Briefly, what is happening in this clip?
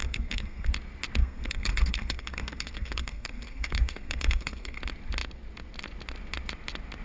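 Mountain bike rolling down a dirt singletrack: tyres crunching and scraping over the dirt, with the bike frame rattling and knocking on every bump over a constant low rumble.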